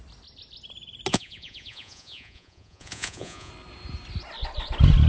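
Birds chirp in quick descending trills, with a sharp click in between. Then come a couple of clicks and a faint steady hum as the ignition is switched on. About four and a half seconds in, the Triumph motorcycle's three-cylinder engine starts and runs, much louder than everything before it.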